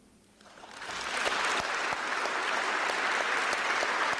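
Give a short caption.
The last chord of a concert harp rings and dies away.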